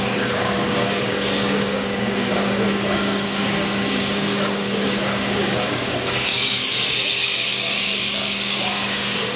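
Steady hum of running machine-shop machinery, with several held tones. A loud hiss sets in about six seconds in and stops just before the end.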